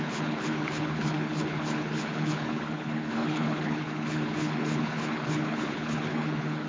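Quick rhythmic scrubbing strokes, about three or four a second, as a small hand-held cleaning tool is rubbed back and forth over a vintage paperback's cover. The strokes come in two runs with a pause of about a second and a half between them, over a steady low hum.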